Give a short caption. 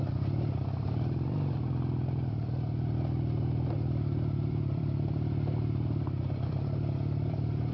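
Motorcycle engine running steadily as the bike rides along a dirt track, heard from the rider's seat. The engine note rises slightly.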